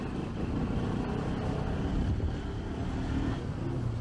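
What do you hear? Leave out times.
Engine and road noise of a vehicle driving slowly along a street, a steady low rumble with a wavering engine note.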